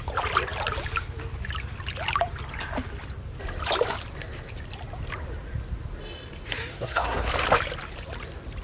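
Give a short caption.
Shallow muddy pond water splashing and sloshing in irregular, sudden bursts as a large fish thrashes and is grabbed by hand and put in a basket.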